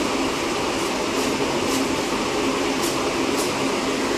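Steady whirr of an electric fan, with a few faint crinkles of a plastic bag being handled.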